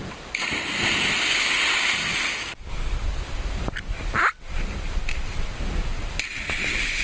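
Two splashes of a person plunging into lake water after a flip off a bridge: the first about half a second in, the second near the end, each a hiss lasting a couple of seconds. Low wind rumble on the microphone through the second half.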